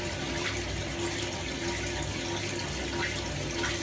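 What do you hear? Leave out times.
1976 Hoover 620 top-loading washer agitating a load in water: a steady motor and transmission hum under the slosh and swish of water and clothes in the tub.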